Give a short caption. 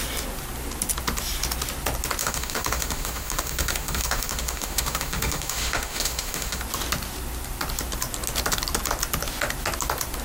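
Typing on a computer keyboard: a steady run of quick key clicks, over a faint low hum.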